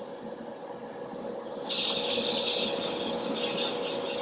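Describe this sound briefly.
Badger Sotar airbrush spraying thin red paint in two bursts of hiss.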